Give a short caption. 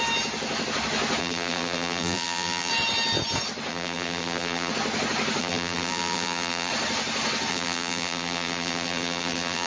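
Sawmill band saw running steadily, with boards fed through it one after another.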